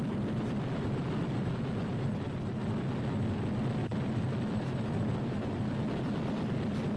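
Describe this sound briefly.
B-25 bombers' radial piston engines running steadily as the planes taxi.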